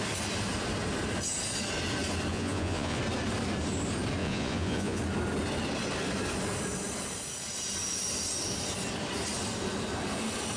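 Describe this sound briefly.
Double-stack intermodal well cars rolling past at close range: steady wheel-on-rail rumble and clacking over rail joints, with a thin high squeal from the wheels now and then.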